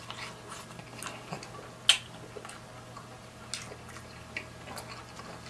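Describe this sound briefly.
A person chewing and biting shrimp, sausage, corn and fried fish, with many short, sharp mouth clicks and crunches.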